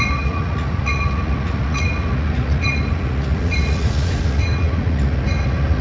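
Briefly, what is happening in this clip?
A train running.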